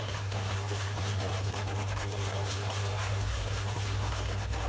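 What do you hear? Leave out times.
Boar-bristle shaving brush scrubbing lather over the face, a steady, rapid scratchy crackle. The knot is new and still being broken in, so it is stiff and scritchy.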